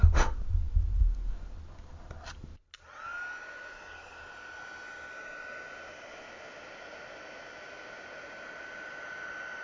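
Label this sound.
heat gun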